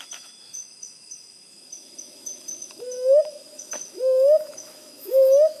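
Sunda frogmouth calling: three short, loud, rising whistled notes in the second half, about a second apart, over a steady high drone of insects.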